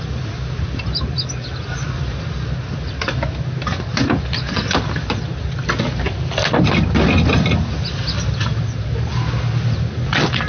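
Knocks and rattles from a telescopic ladder as a person climbs down it from a rooftop tent, loudest in a cluster about two-thirds of the way through, with a few birds chirping.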